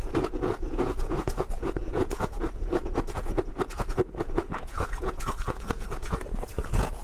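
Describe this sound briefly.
Close-miked crunching and chewing of a crumbly tartary-buckwheat snowflake crisp: a dense, continuous run of small crackles and crunches with short pauses.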